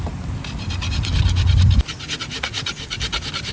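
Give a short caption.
A small hatchet blade scraping the bark off a green wooden stick in quick repeated strokes, a fast dry scratching.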